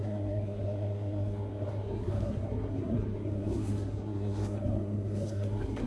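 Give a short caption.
Hitachi 470 excavator's diesel engine running steadily at working revs, heard from inside the cab as the boom and bucket work.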